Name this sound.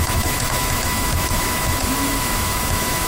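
computer keyboard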